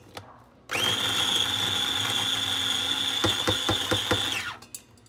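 A small electric kitchen appliance motor runs for about four seconds, spinning up with a quick rising whine about a second in and stopping near the end, with a few knocks in its last second.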